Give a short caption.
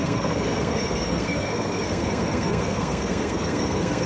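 Helicopter hovering low overhead while making a lift: a loud, steady rotor and engine noise with a constant high turbine whine.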